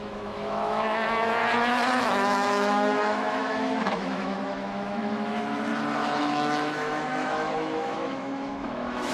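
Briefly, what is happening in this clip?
The Mercedes-Benz CLK DTM (C209)'s naturally aspirated 4.0-litre AMG V8 racing engine running at high revs, its pitch climbing and dropping through gear changes. It grows loud in three swells as the car passes.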